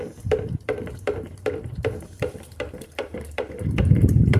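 A stick stirring a liquid lye-soap mixture in a plastic pitcher, knocking against the pitcher wall two or three times a second. A low rumble comes in near the end.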